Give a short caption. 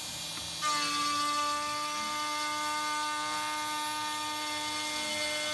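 Shapeoko 3 CNC router spindle cutting a wooden part, with a shop vacuum running at the bit.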